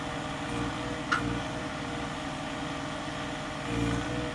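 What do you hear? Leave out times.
John Deere 1025R compact tractor's three-cylinder diesel engine running steadily while the backhoe is worked, its sound swelling briefly several times as the hydraulics take load.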